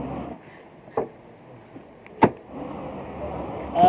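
Handling noises as items are taken from a shop shelf: a soft knock about a second in and a sharp click about halfway through, over a low background rumble.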